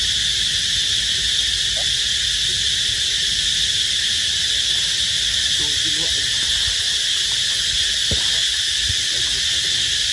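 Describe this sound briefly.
Steady insect chorus, an even high-pitched drone that doesn't change.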